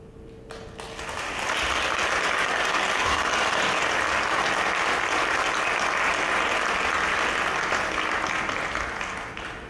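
Audience applauding, starting about half a second in as the band's last held note dies away, swelling quickly and tapering off near the end.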